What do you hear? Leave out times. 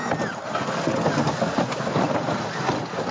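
MTT-136 rubber-tracked robotic vehicle crawling through snow and brush. Its tracks crunch over the snow while branches scrape and snap against it, with many sharp cracks.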